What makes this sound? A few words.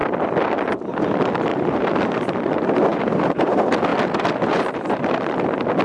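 wind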